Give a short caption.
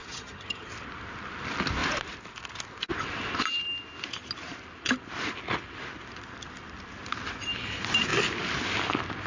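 Small three-tined hand cultivator and gloved hands digging through stony, gravelly soil: irregular scrapes with sharp clicks of small stones knocking together.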